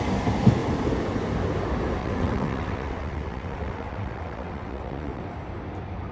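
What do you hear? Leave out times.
CAF Urbos 3 light rail tram pulling away from the platform.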